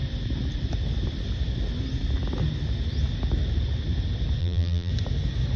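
Forest background: a steady high insect drone over a low rumble, with a few faint clicks and short chirps.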